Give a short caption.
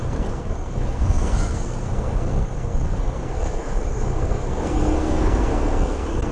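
Wind rushing over the action camera's microphone on a moving motorcycle, a heavy steady rumble over the engine and road noise.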